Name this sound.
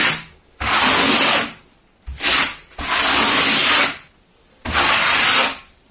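plastering trowel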